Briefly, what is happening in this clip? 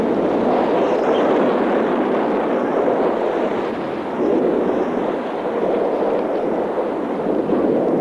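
Pack ice crushing and grinding against the steel hull of an Arktika-class nuclear icebreaker as it rams through: a continuous rough rumble that swells and eases several times.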